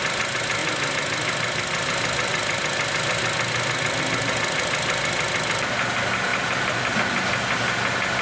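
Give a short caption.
2006 Honda Element's 2.4-litre four-cylinder engine running steadily with a fast, even knocking from inside the engine. It is an internal noise that the technicians find loudest in the block, and that three other shops could not diagnose.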